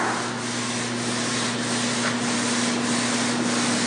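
The echo of a ceramic armour plate's drop onto the floor fades within the first half second, leaving a steady hiss with a constant low hum.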